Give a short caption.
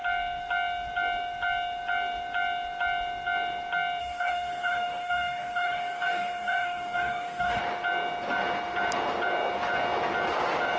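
Level-crossing warning bell ringing steadily in even, repeated dings while a red electric train passes.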